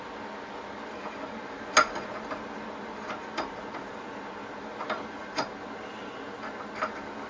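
Light, irregular metal clicks and taps from a ring spanner and a loosened, heat-freed rusty nut being worked on a part clamped in a steel bench vise, about ten in all. The loudest comes about one and a half seconds in, over a steady low hiss.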